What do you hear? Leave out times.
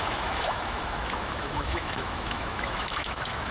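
Water splashing and dripping from a carp landing net as it is lifted out of the river with a caught fish, with scattered light clicks and ticks.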